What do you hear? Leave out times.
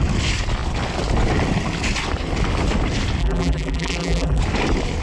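Wind buffeting the microphone over the rush of mountain bike tyres on a wet trail, with a few short louder rushes.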